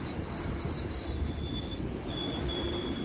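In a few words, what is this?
train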